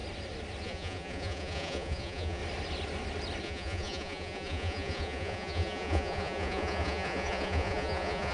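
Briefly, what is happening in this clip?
Birds chirping over outdoor ambience.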